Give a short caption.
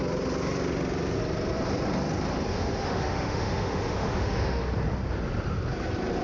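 Onboard sound of a go-kart engine running hard, its pitch rising and falling as the driver goes on and off the throttle through the corners.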